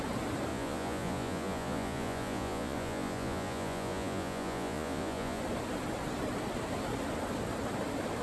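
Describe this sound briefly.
Fast river water rushing steadily over rapids.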